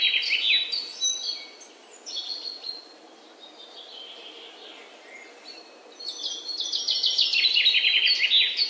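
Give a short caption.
Birds singing.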